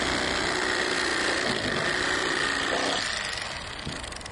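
Electric fillet knife running with a steady whine as it cuts the rib cage out of a crappie fillet, fading out about three seconds in.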